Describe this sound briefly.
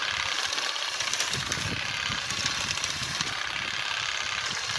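Hand-held pole-mounted olive harvester running steadily as its head shakes the olive tree's branches, an even fast rattle.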